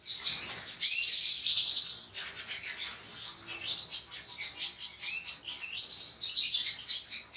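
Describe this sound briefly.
European goldfinches singing, a busy, continuous twittering of quick high chirps and trills from several birds.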